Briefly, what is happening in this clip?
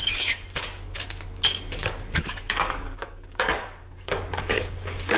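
Small steel taper pins clinking against each other and a thin metal tray as they are handled and sorted by hand.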